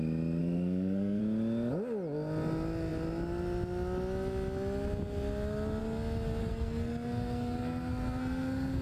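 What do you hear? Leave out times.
Triumph Daytona 675's inline three-cylinder engine accelerating hard through the gears, heard from the rider's helmet.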